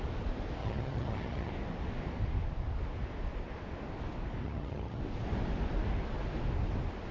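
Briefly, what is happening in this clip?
Strong wind buffeting the microphone.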